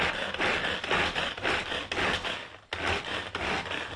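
Red pull-cord food chopper being yanked again and again, its spinning blades clattering through cabbage in a fast series of loud rattling strokes, about three a second.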